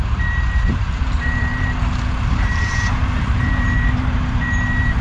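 A vehicle's reversing alarm beeping, one high tone about once a second with each beep half a second long, over the steady low rumble of an engine running.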